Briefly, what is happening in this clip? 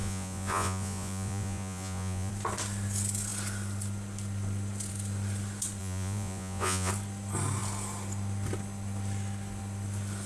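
Potato chunks and vegetables set down into a metal roasting tray, giving scattered knocks and clinks at irregular intervals, over a steady low hum.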